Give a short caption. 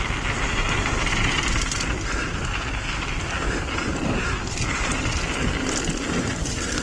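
Mountain bike riding a dirt trail: tyres rolling and crunching over dirt and rocks, with frequent clicks and rattles from the bike over bumps, and wind buffeting the microphone.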